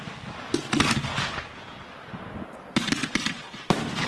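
Fireworks display: aerial shells bursting in quick volleys of sharp bangs with crackle, three clusters of them, about a second in, about three seconds in and near the end.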